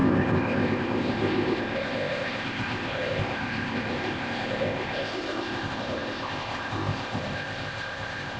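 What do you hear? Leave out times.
Model trains running on the layout's track: a steady whine of several held tones over the rolling noise of small wheels on the rails.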